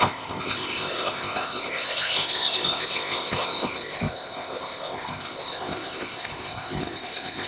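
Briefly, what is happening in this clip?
Electric motors of two 1/10-scale RC trucks, an Axial SCX10 crawler and a basher, whining as they drive.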